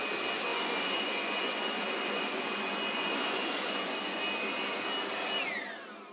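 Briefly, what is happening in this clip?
A blower motor starts up.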